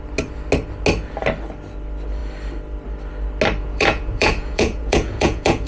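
Hammer driving nails into a thin wooden slat frame: four strikes, a pause of about two seconds, then a run of about nine blows that come faster toward the end.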